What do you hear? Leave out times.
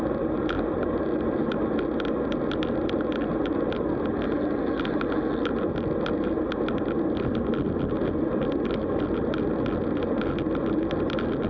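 Road bicycle riding along.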